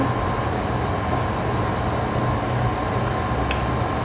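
Steady background hum and hiss of the room with a faint, steady high tone and no distinct sound event.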